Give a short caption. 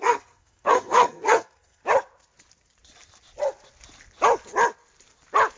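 A 13-month-old female Cane Corso barking: about a dozen short barks in clusters of one to four, each bark rising and falling in pitch.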